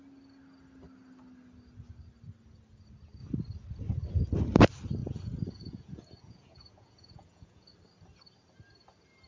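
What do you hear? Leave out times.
Rubber boots stepping along a weathered wooden plank.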